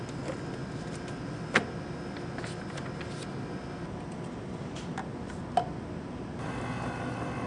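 Steady lab ventilation hum, with knocks and clicks from a kit box and its contents being handled on a bench. The sharpest knock comes about two seconds in and another about six seconds in. A small motor whirs for about a second near the end.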